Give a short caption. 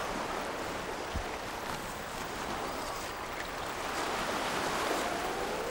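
Small waves washing steadily onto a sandy beach.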